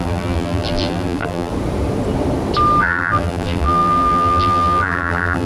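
Siren-system radio signalling heard through a Uniden Bearcat BC125AT scanner: a steady beep, each time cut off by a half-second burst of data noise. A short beep and burst come about two and a half seconds in, and a longer, second-long beep and burst follow about a second later. Faint bird chirps sound in the background.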